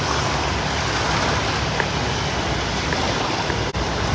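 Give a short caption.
Small surf breaking and washing on a sandy beach, a steady rush, with wind blowing on the microphone.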